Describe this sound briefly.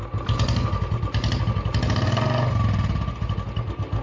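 Hero Honda single-cylinder four-stroke motorcycle running through a long homemade exhaust extension capped with a metal water pot, giving a deep, rapid thumping exhaust beat that rises and falls with the throttle. The beat is meant to imitate, and is likened by its builder to, a Royal Enfield Bullet.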